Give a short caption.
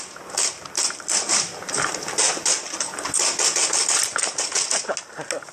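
Airsoft gunfire during a skirmish: many sharp, irregular snapping clicks in quick clusters, the shots and BB hits rattling around the wooden barricades.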